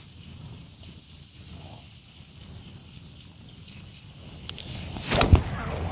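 A 5-iron swinging through with a short swish and striking the golf ball with one sharp crack about five seconds in. Behind it is a steady high-pitched chirring of insects.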